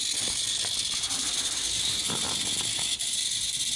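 Steady hiss with a few faint, short rattles and clicks from a small hobby servo moving the 3D-printed plastic carriage plate up and down.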